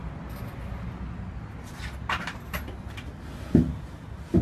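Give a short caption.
Knocks and clicks from handling a plastic Dictum Systainer tool case and the wooden tool caddy in it.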